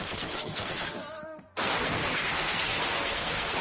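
Loud automatic gunfire in rapid, sustained bursts. It thins out about a second in, where a short wavering pitched sound comes through, then resumes at full loudness just under two seconds in.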